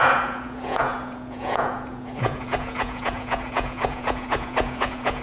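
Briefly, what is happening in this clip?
Chef's knife cutting fresh ginger into julienne strips on a wooden cutting board.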